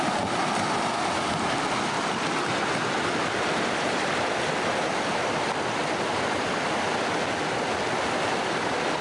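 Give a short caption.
River rapids: fast water rushing steadily over and around rocks.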